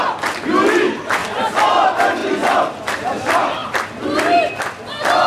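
A crowd of protesters chanting slogans together in loud, rising and falling phrases, with rhythmic clapping at about two to three claps a second.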